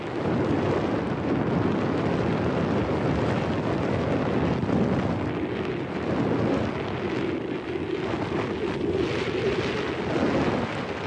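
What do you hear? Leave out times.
Loud wind noise buffeting the microphone of a handheld camera during a downhill ski run in strong wind, swelling and easing in gusts.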